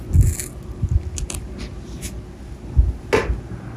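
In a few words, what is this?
pliers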